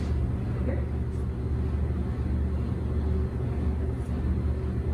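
A steady low mechanical hum with no change in pitch or level.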